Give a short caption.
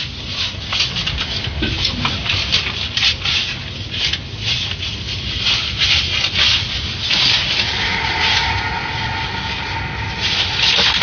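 Water dripping and spattering in irregular ticks on a car's roof and windshield inside an automatic car wash, heard from inside the car over a low steady rumble.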